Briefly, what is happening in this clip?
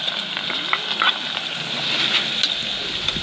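Food frying in a pan: a run of sharp clicks and scrapes from a utensil.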